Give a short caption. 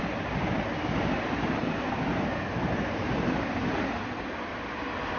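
Electric multiple-unit passenger train passing close by at speed.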